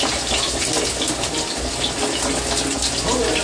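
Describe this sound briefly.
A pot of water at a full rolling boil alongside hot oil crackling in a frying pan, a steady bubbling hiss scattered with small pops.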